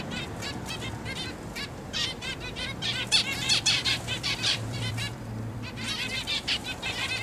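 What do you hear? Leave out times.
Flock of zebra finches calling.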